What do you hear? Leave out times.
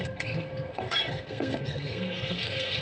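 Steel kitchen utensils clinking and scraping: a spoon and a lid knocking against a steel pot.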